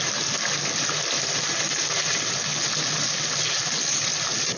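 Sliced onions sizzling as they fry in hot oil in a kadai, a steady hiss with fine crackling. They are being fried only until transparent. The sizzle drops away suddenly near the end.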